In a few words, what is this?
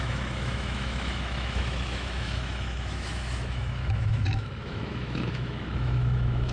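vehicle engine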